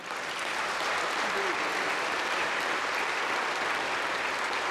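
A large seated audience applauding: a full round of clapping from many hands that builds up within about half a second and then carries on steadily.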